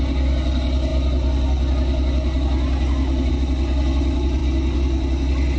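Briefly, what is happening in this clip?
A moored fishing boat's engine running at idle with a steady deep rumble and an even, fast pulse.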